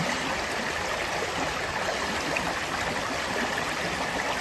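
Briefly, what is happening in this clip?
Creek water running steadily over rocks, a constant rushing.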